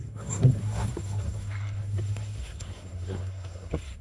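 Bare foot pressing a floor pedal in a stripped 1991 Dodge Stealth: a dull thump about half a second in, then a few light clicks. A steady low hum runs underneath.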